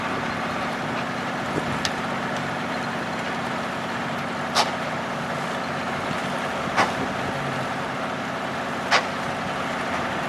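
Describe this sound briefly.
An antique circular sawmill's drive engine running at a steady speed, with the saw not cutting.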